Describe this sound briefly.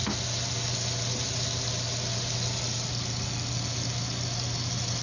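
Steak searing in butter and shortening in a cast-iron skillet: a steady, even sizzle. Under it.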